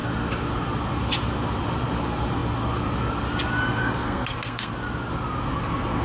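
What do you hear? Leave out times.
Emergency-vehicle siren wailing.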